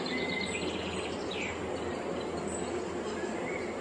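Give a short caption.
Small birds chirping over a quiet outdoor background, with two sharp clicks.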